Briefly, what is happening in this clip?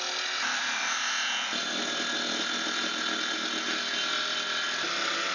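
Circular saw cutting through a sheet of plywood, its motor running steadily under load.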